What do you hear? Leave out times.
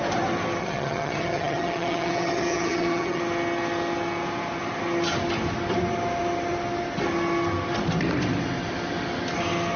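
Hydraulic power unit of a metal-chip briquetting press running.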